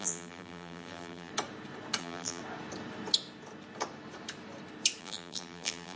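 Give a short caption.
Irregular sharp metallic clicks and clinks as a car's front brake caliper and carrier are fitted over the disc and their bolts handled, some close together, over a steady low hum.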